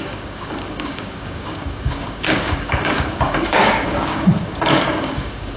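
Light clicks and knocks of a plastic gas lighter's housing and metal parts being handled and fitted together, a few separate taps with the loudest a little before four seconds in.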